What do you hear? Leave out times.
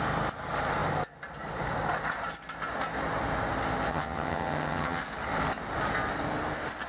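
Excavator's diesel engine running steadily, with people talking over it.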